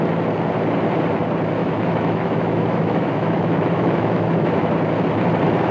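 Piston-engined transport aircraft droning steadily: a constant low engine hum over a rushing noise.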